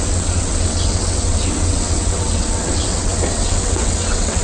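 Steady outdoor background noise: a constant low rumble with an even hiss above it and a few faint ticks.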